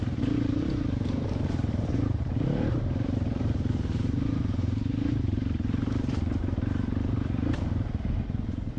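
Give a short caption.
Four-stroke single-cylinder enduro dirt bike engine ridden along a rough trail, its note rising and falling as the throttle is worked, with the chassis clattering and knocking over the bumps.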